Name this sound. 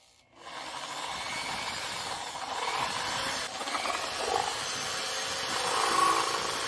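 power drill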